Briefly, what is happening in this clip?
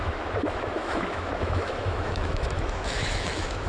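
River water flowing steadily, with scattered knocks and two brief hissing rushes from handling the fly rod, line and reel.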